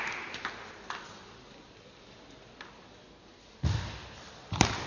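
Table tennis ball knocking off paddle and table in a large hall: a few light ticks in the first second, a quiet stretch, then a serve and return about four seconds in, with sharp knocks about a second apart.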